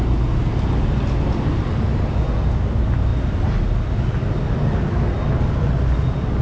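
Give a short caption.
Steady street traffic noise of passing vehicles.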